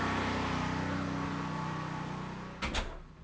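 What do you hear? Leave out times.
Portable gas generator running steadily with a low hum.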